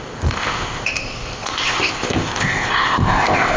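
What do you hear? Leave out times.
Badminton rally.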